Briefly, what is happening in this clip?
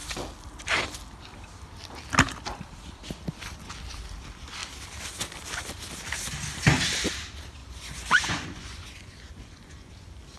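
Wet sponge being worked over car door paint to rinse it with water: irregular soft knocks, rubs and brief wet swishes.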